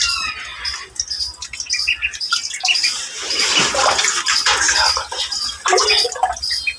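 Ducklings peeping repeatedly as they paddle and splash at the surface of a water-filled glass fish tank, with two louder splashes about halfway through and again a little later.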